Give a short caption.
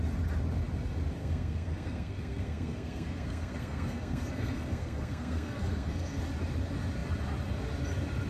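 Freight train cars (tank cars, covered hoppers and autoracks) rolling past on the rails.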